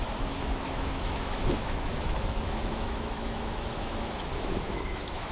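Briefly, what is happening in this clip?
Motorboat engines running with a steady hum, over the wash of waves and wind buffeting the microphone.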